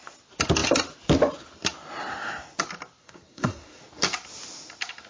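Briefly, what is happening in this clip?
Pneumatic nail gun firing nails into wooden boards.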